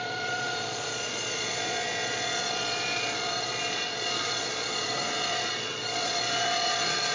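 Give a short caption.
Table saw running and cutting through a long, thick wooden board: a steady motor whine under the dense noise of the blade in the wood.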